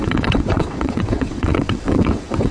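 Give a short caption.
A sled sliding fast down a packed-snow trail: its underside scraping over the snow, broken by many irregular sharp knocks and clatters as it jolts over bumps.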